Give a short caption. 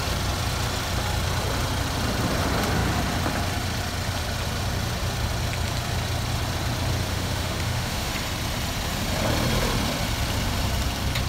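Chevrolet Equinox SUV's engine running at low speed as the car manoeuvres and pulls away slowly, a steady low hum.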